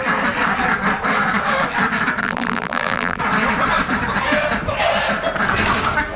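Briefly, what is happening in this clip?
A large flock of chickens clucking and squawking together in a barn coop, a dense, continuous din of many overlapping calls.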